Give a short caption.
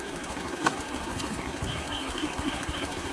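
A vehicle engine idling steadily.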